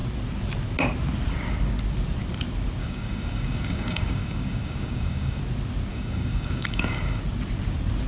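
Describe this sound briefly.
Craft knife cutting the resist stencil on a glass sheet: faint scratching with a few sharp clicks.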